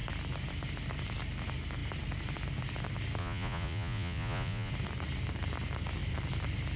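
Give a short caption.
Rain pattering and ticking close to the microphone, over a low steady rumble that grows slowly louder as a diesel-led coal train approaches.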